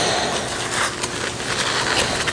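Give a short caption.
Heavy-duty fabric rustling and scraping as a rail rod is worked through the sewn loops of a cargo bag, in short irregular bouts of handling.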